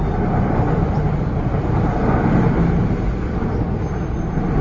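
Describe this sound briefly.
Steady low rumble of a boat under way, its motor and rushing water running continuously with slow swells in loudness.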